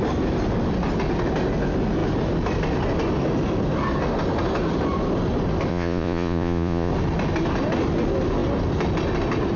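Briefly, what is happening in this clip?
CSX covered hopper cars of a long grain train rolling past close by: a loud, steady noise of steel wheels running on the rails, with no break.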